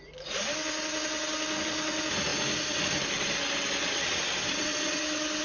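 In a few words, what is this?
lathe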